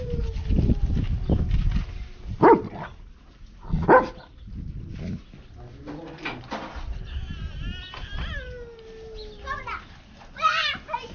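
A dog eating dry flatbread scraps, with two short, sharp sounds about two and a half and four seconds in. A young goat bleats in quavering calls in the second half.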